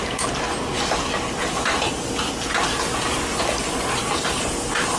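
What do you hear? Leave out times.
Kitchen utensils and dishes clinking: scattered light clicks and taps of a spoon and pans.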